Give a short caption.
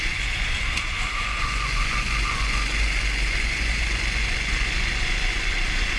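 Racing kart's engine running at speed, loud and steady, heard through the kart's onboard microphone along with wind and track noise.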